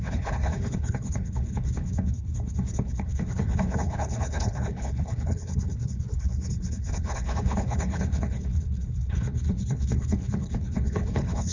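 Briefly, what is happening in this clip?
Blue-green wax crayon rubbed rapidly back and forth on a sheet of paper, a faint steady scratchy scribbling with a few brief pauses.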